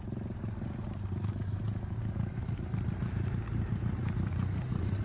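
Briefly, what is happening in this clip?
Small quad (ATV) engine running, the throttle opening and easing off.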